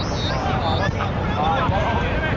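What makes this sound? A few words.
football kick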